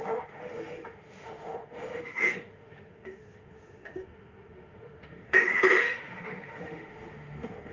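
A spatula and a steel bowl knocking and scraping against a metal kadhai as upma is stirred, with a louder metallic clank and ringing about five and a half seconds in.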